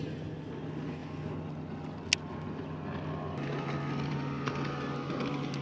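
Electric bow-mount trolling motor humming steadily, stepping up in level about three and a half seconds in as its speed is raised. A single sharp click comes about two seconds in.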